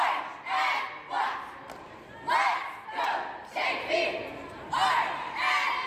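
A cheerleading squad shouting a cheer in unison: loud yelled phrases repeating in a steady rhythm, about one to two shouts a second.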